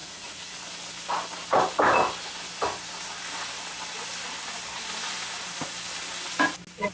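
Chopped vegetables sizzling in a frying pan, with a few loud scrapes and knocks of a wooden spatula stirring them about one to two seconds in. The sizzle cuts off suddenly near the end.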